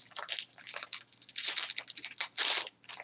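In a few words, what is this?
foil wrapper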